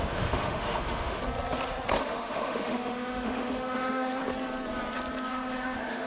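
Skydio 2 drone hovering nearby, its propellers giving a steady motor-like buzz of several held tones, with wind on the microphone and a single knock a little after one and a half seconds in.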